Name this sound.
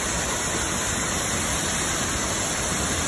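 waterfall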